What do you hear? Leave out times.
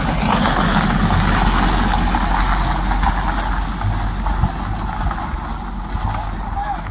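Mercedes-Benz W124 coupés running at low speed along a gravel lane, with engine rumble and tyre noise.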